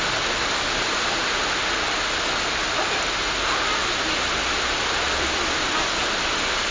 Utena, Lithuania, heavy rain
Hiding in a bus station from heavy rain...And, strangely, there's conversation in english...
Utenos rajono savivaldybė, Utenos apskritis, Lietuva